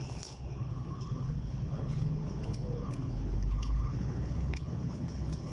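Butcher's knife cutting meat from a hanging camel shoulder: scattered sharp clicks and cutting sounds over a steady low hum.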